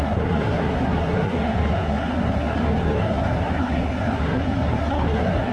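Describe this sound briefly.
Isuzu Turquoise midibus's diesel engine idling steadily with the bus standing still, a constant low drone with a steady hum on top.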